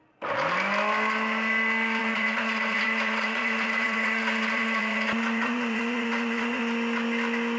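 Countertop blender switched on with its dial. The motor spins up within a fraction of a second, then runs steadily as it grinds dried pomegranate seeds, green chillies and ginger with a little water into chutney. Its pitch steps up slightly about four and a half seconds in.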